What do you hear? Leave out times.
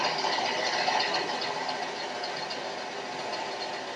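Kwik Kleen rotary grain cleaner and its augers running with oats pouring through, screening foxtail seed out before the grain goes into the bin.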